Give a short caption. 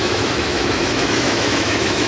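Double-stack intermodal container well cars rolling past close by: a steady rumble of steel wheels on rail with repeated clicks as the wheels pass over rail joints.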